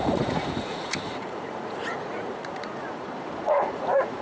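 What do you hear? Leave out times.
A dog barking in two pairs.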